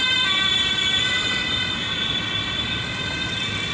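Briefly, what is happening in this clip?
Emergency vehicle siren.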